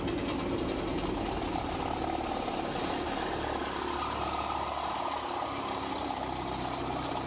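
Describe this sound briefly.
A power drill running steadily under load as it drives a screw up through sheet metal from underneath.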